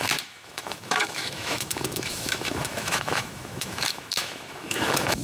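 Campfire of dry sticks crackling, with several loud, sharp pops as the burning wood bursts.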